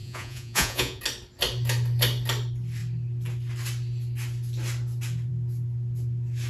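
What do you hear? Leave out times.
A 52-inch ceiling fan's motor hums steadily.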